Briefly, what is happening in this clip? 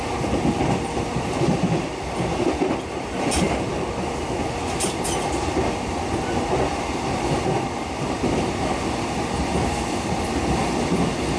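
A JR East E233-7000 series electric train running at speed: a steady rumble of wheels on rail with a faint steady hum.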